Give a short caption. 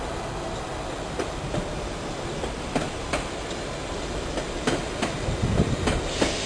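London Underground train running into the station, its wheels clicking and clattering over rail joints and pointwork.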